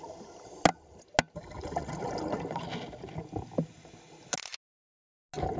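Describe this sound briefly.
Underwater scuba breathing: exhaled bubbles from a diver's regulator gurgle in repeated uneven bursts.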